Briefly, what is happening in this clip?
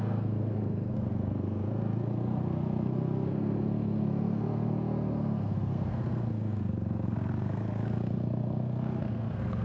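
Dirt bike engine running, heard from on board the moving bike, its pitch rising and falling as the rider opens and eases the throttle.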